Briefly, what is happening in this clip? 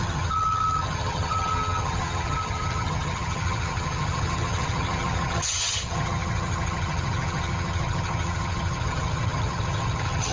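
1986 International S1700 dump truck's 9.0-litre six-cylinder diesel running.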